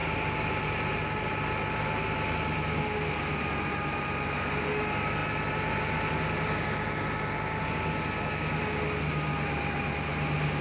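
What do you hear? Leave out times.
Tractor-driven wheat thresher running steadily while wheat sheaves are fed into it: a loud, unbroken machine drone with a constant whine over the tractor engine's low hum.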